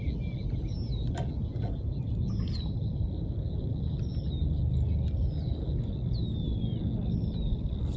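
Outdoor evening ambience: birds give repeated short falling whistles over a steady high insect trill, with a low rumble and a few faint clicks.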